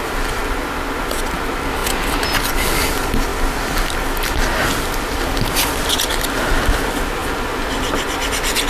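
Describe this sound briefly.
Cardstock pieces being handled, rubbed and pressed together by hand: soft paper rustling and scratching with a few light taps and clicks.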